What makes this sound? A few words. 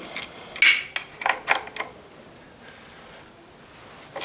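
ratchet wrench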